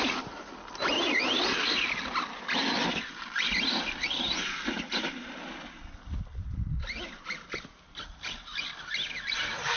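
Kraton XL RC monster truck's electric motor whining through several bursts of throttle, its pitch gliding up and down.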